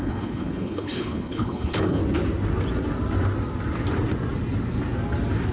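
Wind buffeting the microphone as a steady low rumble, with one sharp knock a little over one and a half seconds in.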